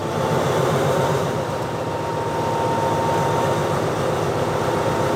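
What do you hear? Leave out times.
Diesel locomotive engine running steadily at low speed, loud and close.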